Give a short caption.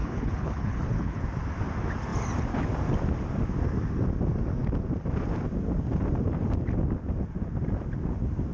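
Steady low rumble of wind buffeting a cyclist's camera microphone while riding, with overtaking car noise mixed into it.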